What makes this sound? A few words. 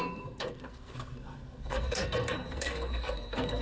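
handling noise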